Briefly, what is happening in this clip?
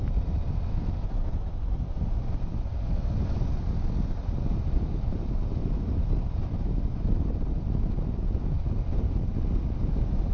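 Wind rushing over the microphone of a motorcycle riding at speed, with the KTM 390 Adventure X's single-cylinder engine running underneath. The noise is steady throughout, with a couple of brief swells.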